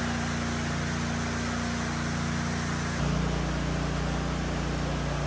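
Steady machine hum with a low drone over a hiss. About three seconds in, the drone changes abruptly to a lower, slightly louder pitch.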